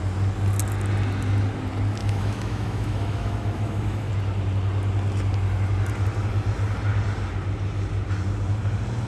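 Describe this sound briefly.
Heavy diesel engines of earthmoving machines running steadily with a deep low rumble, the engine speed shifting up and down a few times.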